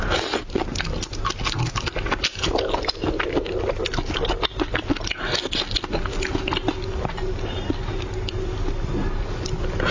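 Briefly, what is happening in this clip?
Close-miked mouth sounds of eating raw chili-marinated shrimp: wet biting, sucking and crackling of shell, many small clicks throughout, over a steady low hum.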